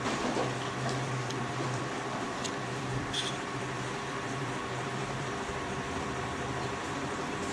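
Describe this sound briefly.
Steady mechanical hum of a room appliance.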